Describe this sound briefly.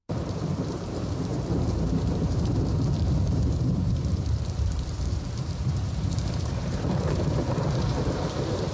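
Thunderstorm: steady heavy rain with rolling thunder.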